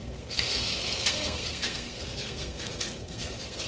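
Sprinkles being shaken from a container onto a frosted cake: a hissing, pattering rattle that starts about half a second in and fades out near the end.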